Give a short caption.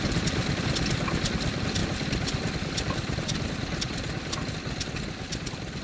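Yanmar NS40-G single-cylinder diesel engine running steadily, belted to a reduction gearbox that drives a traditional mortar and pestle, with a steady run of sharp ticks.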